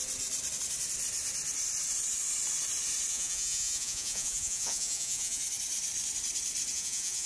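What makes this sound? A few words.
insects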